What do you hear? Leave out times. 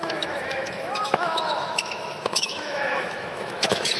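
Tennis rally on a hard court: a series of sharp racquet-on-ball strikes and gliding shoe squeaks.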